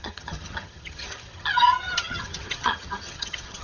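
Foil candy wrapper crinkling in scattered small clicks as a chocolate is unwrapped, with one short high-pitched call a little under two seconds in.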